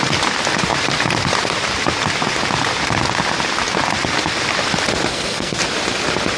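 Steady rain, with many irregular sharp raindrop taps.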